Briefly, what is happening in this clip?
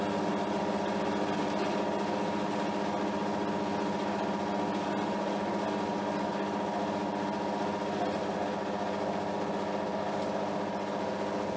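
Metal-cutting bandsaw running with a steady motor hum while its coarse-tooth blade is fed slowly down through a metal bracket blank.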